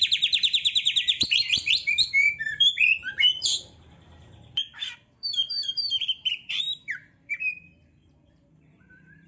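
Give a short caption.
Oriental magpie-robin (black-breasted kacer) singing loudly.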